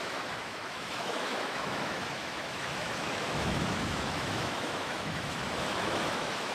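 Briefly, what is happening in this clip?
Wind blowing across the camera microphone outdoors.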